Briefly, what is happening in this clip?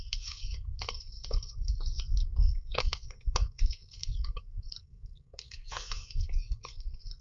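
Pork pieces frying in a pan, the fat sizzling with scattered pops and crackles.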